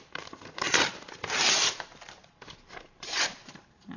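Magazine paper being torn by hand in three short rips, the longest and loudest about one and a half seconds in.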